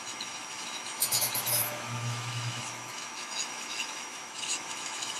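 Handheld mini electric drill with a 0.3 mm bit boring tiny rigging holes in a plastic model hull: the small motor hums for about a second and a half starting a second in, with scratchy rasping of the bit against the plastic, once more near the end.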